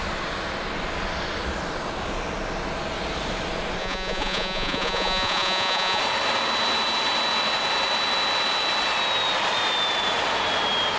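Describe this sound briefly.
Jet airliner engines on the runway.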